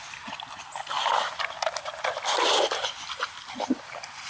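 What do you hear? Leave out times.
Boxer dog sniffing along the ground in grass close by.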